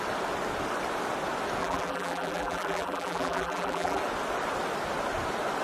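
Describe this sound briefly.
Shallow river rapids rushing steadily over rocks, a loud, unbroken roar of water.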